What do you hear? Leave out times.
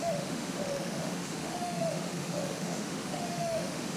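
A bird calling.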